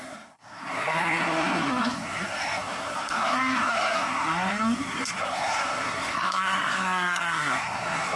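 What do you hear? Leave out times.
A herd of beef cattle bawling and mooing, many long arched calls overlapping one another almost without pause.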